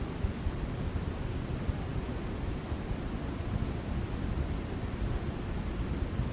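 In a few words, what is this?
noise recording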